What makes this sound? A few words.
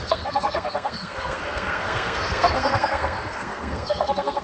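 animal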